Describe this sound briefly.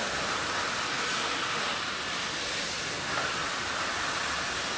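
Four oxy-fuel flame cutting torches on a gantry CNC cutting machine hissing steadily as they cut 10 mm carbon steel plate.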